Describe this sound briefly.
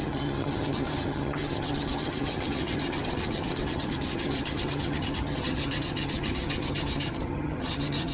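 Coloured pencil rubbing and scratching on paper in rapid back-and-forth shading strokes, steady throughout.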